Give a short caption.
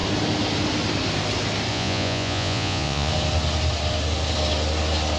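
Heavy farm diesel engine running steadily.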